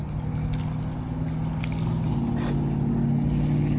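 A motor running steadily, its note stepping up slightly a little over two seconds in, with a few faint ticks over it.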